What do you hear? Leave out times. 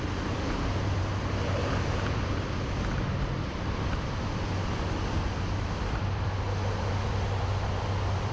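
Motorcycle engine running steadily under continuous road and wind noise, heard from a camera mounted on the bike.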